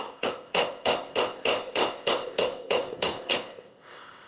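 Hammer tapping on metal in a quick, even series of about three strikes a second, driving the CV joint's inner race and bearing assembly off the splined end of a UTV axle shaft once its snap ring has popped loose. The taps stop about three and a half seconds in.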